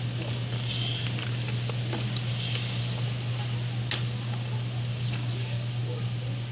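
Hydraulic clutch release bearing being handled and fitted over a transmission input shaft: faint handling noises and one sharp click about three and a half seconds in. A steady low hum and faint high chirps run underneath.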